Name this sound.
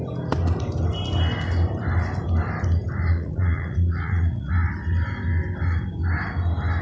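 bird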